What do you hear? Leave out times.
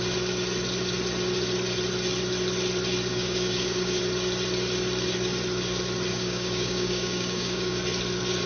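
Steady, unchanging hiss with a low hum underneath; no separate knocks or events.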